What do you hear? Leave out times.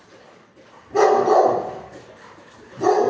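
A dog barking in a shelter kennel.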